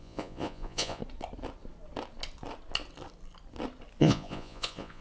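Close-miked chewing of a mouthful of crunchy singju, a Manipuri salad eaten by hand: irregular crisp crunches, several a second.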